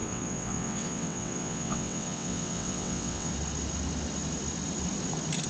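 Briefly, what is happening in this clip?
Insects trilling in one steady high-pitched tone over a faint even hiss.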